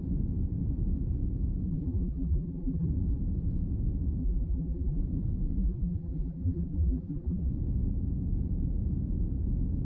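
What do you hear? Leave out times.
Steady low rumble inside a jet airliner's cabin during the climb after takeoff: engine and airflow noise heard through the fuselage.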